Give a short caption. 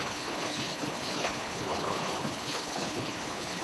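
Automatic syringe packaging machine running: a steady hiss over a low steady hum.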